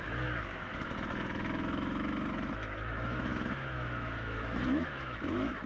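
Beta 200RR two-stroke enduro motorcycle engine running under load on the trail, fairly steady at first, then revved up and down in quick throttle blips over the last couple of seconds.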